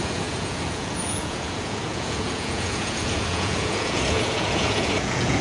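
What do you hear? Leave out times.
Congested city road traffic: engines of minibuses, buses, vans and cars running and crawling close by.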